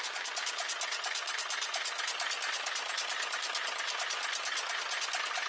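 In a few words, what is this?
diesel engine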